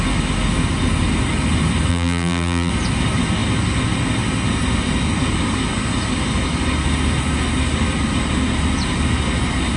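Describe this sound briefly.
Steady low mechanical hum of running machinery.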